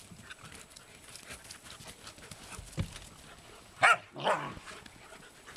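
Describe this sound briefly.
Alaskan malamute puppies play-fighting.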